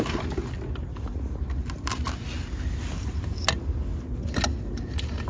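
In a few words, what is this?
hand handling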